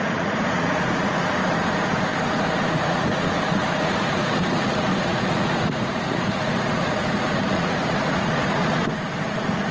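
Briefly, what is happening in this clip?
Diesel engine of a KiHa 48 railcar heard from inside the car.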